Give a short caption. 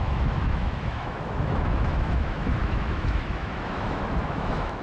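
Wind blowing over and buffeting an unshielded GoPro action-camera microphone.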